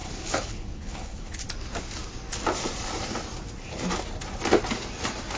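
Plastic packaging and shredded-paper filler in a cardboard box rustling and crinkling as a wrapped package is handled and picked at with fingernails, with a few light clicks and taps.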